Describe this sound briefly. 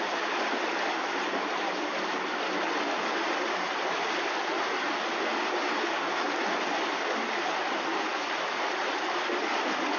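Steady, even rushing noise like flowing water, with no distinct events.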